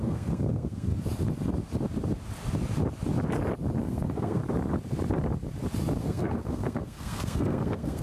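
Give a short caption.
Wind buffeting the microphone: a loud, uneven low rumble that rises and falls throughout.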